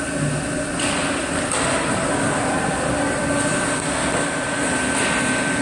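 Ice hockey play heard from rinkside: a steady arena hum under the scrape of skates on the ice, with a few sharp knocks about one and two seconds in and again near the end.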